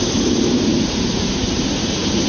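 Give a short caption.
Steady high-pitched drone of cicadas.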